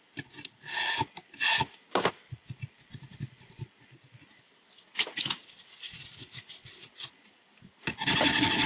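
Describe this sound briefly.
A sharpening stone scraping along a steel scissor blade. First come a few scattered scrapes and clicks.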